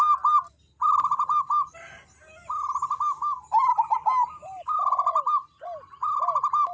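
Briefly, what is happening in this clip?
Crossbred zebra dove (perkutut krosing) singing.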